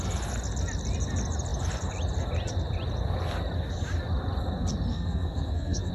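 Field ambience: insects chirping steadily in rapid pulses, a few short bird chirps in the first half, and a low rumble of wind and handling noise on the microphone.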